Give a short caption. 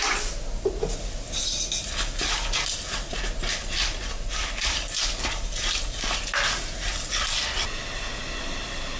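Kitchen utensils at work.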